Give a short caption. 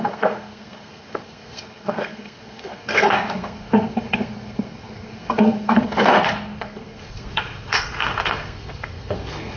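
Metal tools and engine fittings clinking and knocking at irregular moments as a wrench is worked around the throttle body and fuel rail.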